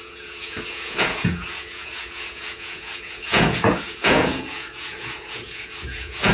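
Floor being cleaned by hand: short rubbing, scraping strokes, loudest in a quick run of three about three and a half seconds in, with another near the end.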